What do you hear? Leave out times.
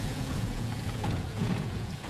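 Steady road noise of a car rolling slowly over a rough bridge deck and onto gravel, heard from inside the cabin.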